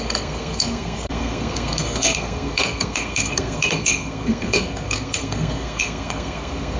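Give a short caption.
A metal spoon clinking against the inside of a glass jar as kimchi is pressed down into it.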